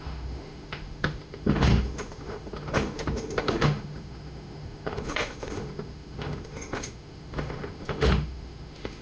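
The handle and lock mechanism of a uPVC door being worked to test a newly fitted euro cylinder lock: a scattered series of metallic clicks, rattles and clunks, the loudest about one and a half seconds in.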